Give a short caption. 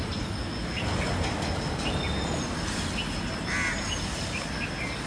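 Outdoor ambience: a steady low background noise with scattered faint bird chirps and a thin steady high-pitched tone.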